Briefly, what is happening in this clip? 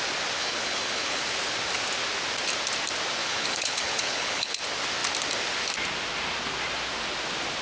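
Steady, even outdoor hiss with scattered light clicks and taps.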